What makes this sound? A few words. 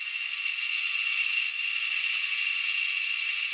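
power tool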